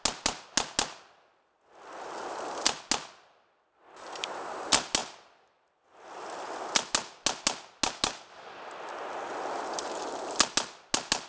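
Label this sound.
gunshots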